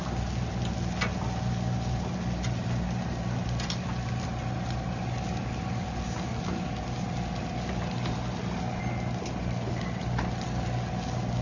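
Boat engine running steadily as a low hum, with occasional light metallic clicks of tongs against a barbecue grill grate.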